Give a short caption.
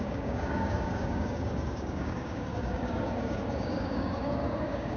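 Crayon rubbing steadily and faintly on paper as a large area is shaded in.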